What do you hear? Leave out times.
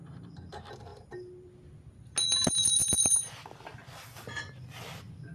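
Metal hand tools and chain parts clinking.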